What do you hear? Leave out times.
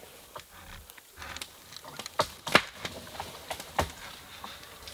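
A string of sharp wooden knocks, cracks and snaps, as of a person climbing among mangrove trunks and branches: hands and feet striking bark and twigs breaking. The knocks are irregular.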